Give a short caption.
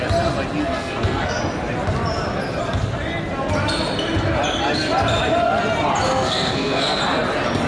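Basketball game in a gym: a ball bouncing on the hardwood court and players' feet moving, with spectators talking and calling out throughout, echoing in the large hall.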